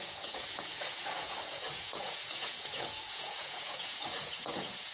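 Spice paste sizzling steadily as it is stir-fried in hot oil in a metal pan. A metal spoon stirs it, scraping and tapping against the pan a few times.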